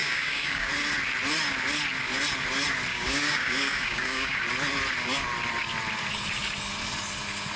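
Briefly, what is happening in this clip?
KTM 65SX 65cc two-stroke single-cylinder dirt bike engine being ridden, its pitch rising and falling repeatedly as the throttle is opened and closed and gears change.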